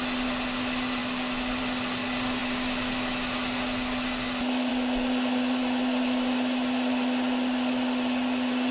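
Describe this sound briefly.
Steady mechanical hum of an aircraft carrier's flight deck, with jets and deck machinery running.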